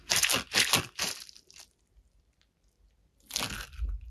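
A gel-bead mesh stress ball squeezed in the hand: several short squeezing sounds in quick succession over the first two seconds, a pause, then one more squeeze near the end.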